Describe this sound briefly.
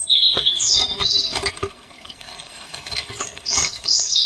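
Small birds chirping and twittering in short, high, quick calls throughout.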